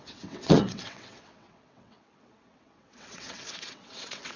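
Rustling and rubbing of nitrile-gloved hands handling a steel cold chisel, in a short stretch near the start and a longer one from about three seconds in, with a single short thump under a second in.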